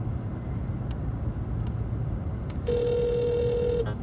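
Phone ringback tone played through a phone's speaker. A low rumble fills about the first three seconds, then one steady ring tone sounds near the end and cuts off as the call is answered by voicemail.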